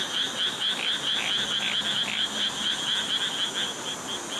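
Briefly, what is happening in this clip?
Frogs calling on a summer night.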